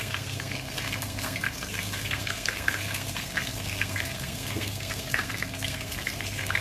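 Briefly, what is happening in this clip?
Breaded hammour (grouper) fillets shallow-frying in hot oil in a frying pan: a steady sizzle of many small crackling pops, over a low steady hum.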